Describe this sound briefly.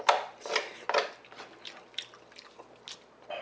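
Close-miked chewing and mouth smacking on a mouthful of fried rice.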